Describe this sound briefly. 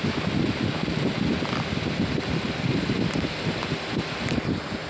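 Box fan running next to the bed, its airflow buffeting the phone's microphone with an uneven low rumble over a steady hiss.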